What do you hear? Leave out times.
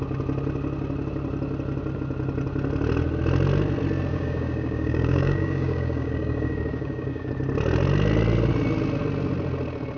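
A motor engine running, its sound swelling and easing several times, with a thin whine gliding up and down in pitch.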